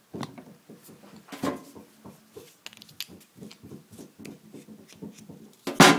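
Light clicks and knocks of a skateboard wheel and bearing being handled and pried at, then a loud, rough rustle of hands right against the phone's microphone near the end.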